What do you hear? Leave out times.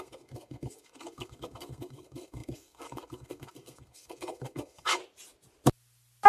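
Ballpoint pen scratching on paper in quick, short strokes as letters are written by hand.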